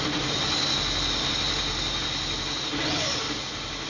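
Supercharged Kawasaki engine of a jet boat running loudly just after catching on its first start, with a steady high whine over it and a short rise in pitch about three seconds in as the throttle is tapped.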